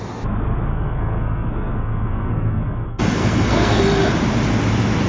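Narrowboat engine running steadily, a low hum that gets louder about half a second in.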